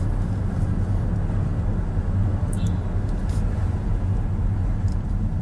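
Steady low rumble of a car driving, engine and road noise heard from inside the cabin, with a couple of faint clicks about halfway through.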